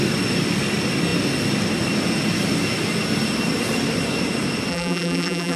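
Steady outdoor background noise: a low, even rumble with a thin, constant high whine over it, easing off slightly near the end.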